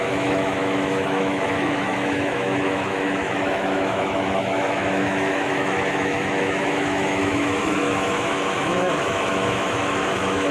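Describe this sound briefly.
Steady background din: indistinct voices over a constant hum with several steady tones, the level even throughout.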